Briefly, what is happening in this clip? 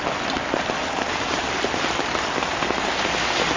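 Rain falling on a flooded street: a steady hiss peppered with small drop ticks.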